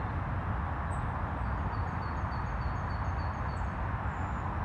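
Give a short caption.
Steady outdoor background hiss, with a small bird calling over it in several short runs of quick, evenly repeated high chirps.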